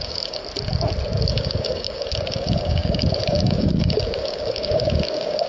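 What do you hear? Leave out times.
Muffled underwater water noise from a camera held below the surface while snorkeling. Irregular low rumbling surges of moving water come and go over a steady hum and a faint high hiss.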